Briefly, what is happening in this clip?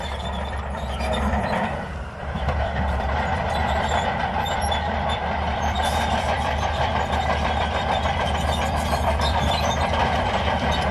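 Shantui DH17C2 crawler bulldozer's diesel engine running under load, with its steel tracks clanking and squeaking as it pushes and drives over broken stone.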